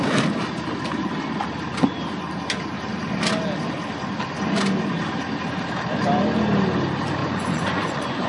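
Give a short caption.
Small tiller outboard motor on a flat-bottom boat running at low speed while the boat is driven onto its trailer.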